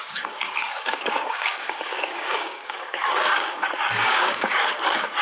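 Close-miked crunching and chewing of a big mouthful of soft refrozen shaved ice coated in matcha powder: a dense run of crisp crackles and crunches. Near the end comes a spoon scooping and scraping the ice in the bowl.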